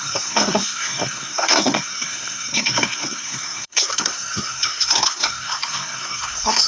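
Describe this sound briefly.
Irregular metal clicks and clinks of a steel step clamp being undone on a milling machine table: a spanner turning the clamp nut, the nut spun by hand on its stud, steel clamp blocks knocking together.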